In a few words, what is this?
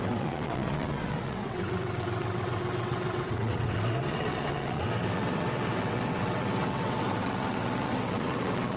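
tractor engine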